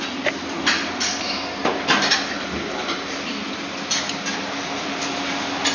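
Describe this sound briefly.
Dishes and cutlery clinking and clattering at a self-serve breakfast buffet, a string of short clinks over a steady low hum.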